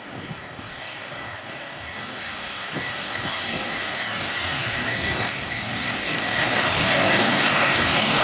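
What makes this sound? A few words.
jet airliner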